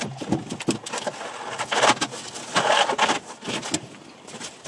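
Thin gold foil heat-shield sheet being handled and pressed into place: irregular crinkling rustles and light clicks.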